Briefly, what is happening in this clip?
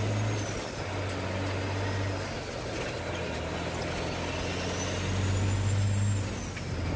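Detroit Diesel 60 Series 12.7-litre engine heard from inside the truck's cab, pulling as the driver works through the gears of the 18-speed Eaton Fuller Road Ranger transmission.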